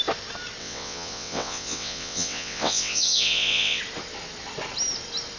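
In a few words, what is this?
bird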